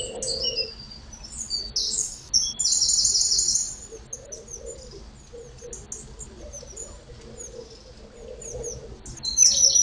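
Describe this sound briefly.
Birdsong from several birds.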